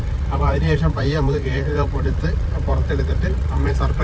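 Steady low rumble of a car heard from inside the cabin, under a man talking.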